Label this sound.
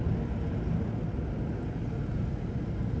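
4x4 vehicles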